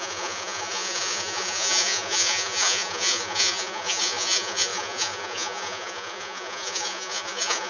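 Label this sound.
footsteps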